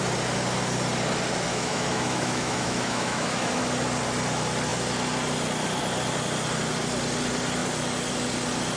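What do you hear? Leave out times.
Harbor Freight band saw mill running: its small gasoline engine drones steadily while the band blade saws lengthwise through an old barn beam.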